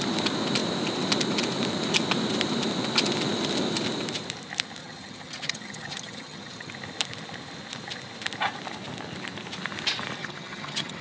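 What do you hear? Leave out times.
Wood fire crackling in a small metal fire pit.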